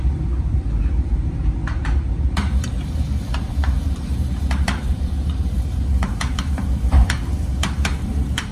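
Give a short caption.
Tomatoes frying in a pan while a spatula stirs and taps against it, over a steady low rumble.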